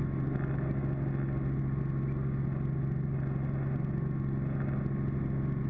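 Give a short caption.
Robinson R44 helicopter heard from inside the cabin: the piston engine and rotors make a steady, loud drone over a strong, even low hum.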